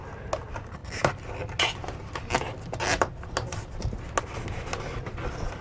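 Hands pressing a strip of adhesive-backed condensation foam into place and peeling off its backing: scattered short rustles, crinkles and light taps.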